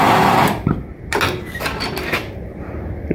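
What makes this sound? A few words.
gas torch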